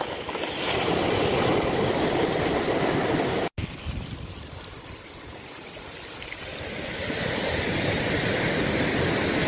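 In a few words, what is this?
waves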